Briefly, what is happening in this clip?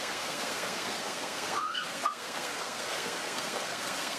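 Steady rush of a waterfall and churning water as two men splash about in the pool below it.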